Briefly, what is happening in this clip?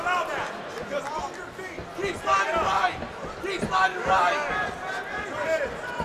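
Shouting voices from cageside and the arena crowd during an MMA bout.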